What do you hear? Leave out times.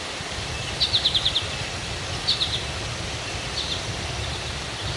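Diesel freight locomotive approaching slowly, its engine a low steady rumble growing gradually louder.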